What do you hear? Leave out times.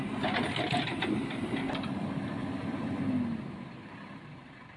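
JCB 3DX backhoe loader's diesel engine running, with frequent rattling and knocking over a steady drone.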